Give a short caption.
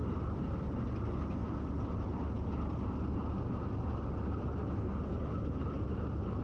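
Bizon Z056 combine harvester running steadily while harvesting triticale: its diesel engine and threshing machinery heard from the operator's position, one unbroken, even drone.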